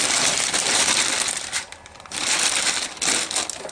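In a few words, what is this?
plastic bag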